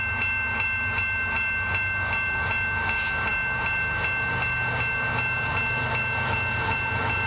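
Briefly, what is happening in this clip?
Railway level-crossing warning bell ringing steadily in quick, evenly repeated dings.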